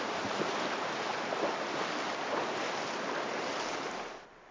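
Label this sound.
river rapids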